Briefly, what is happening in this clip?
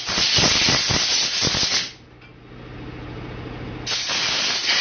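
Compressed-air blow gun blowing out the freshly reamed bores of an aluminium 4L60E valve body to clear machining chips.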